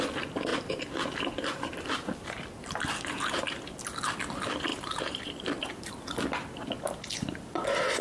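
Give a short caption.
Close-miked chewing and biting of spicy green papaya salad: wet crunching with many small crisp clicks.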